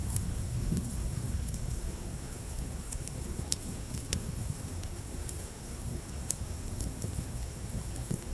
Soundscapes > Nature
Campfire RockyMountains 03
Field recording of a dying campfire's embers with wind, plane, and vehicle noises in the background.
burning, crackle, fire